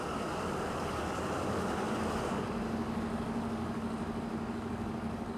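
Large generator set's engine running steadily, with a steady hum tone that sets in about one and a half seconds in.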